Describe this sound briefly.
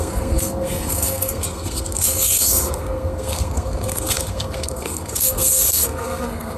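A long knife cutting and scraping through a whole salmon, heard as many short rasping strokes.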